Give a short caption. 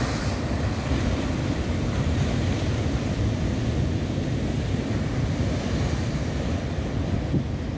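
Ocean surf breaking against a boulder shoreline, white water churning and washing through the rocks, with wind rumbling on the microphone.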